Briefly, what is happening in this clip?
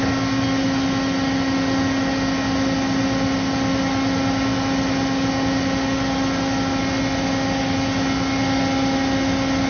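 Doosan DCM 2740 CNC bridge mill running, a steady machine hum with a clear low tone and fainter higher tones as its head and table move.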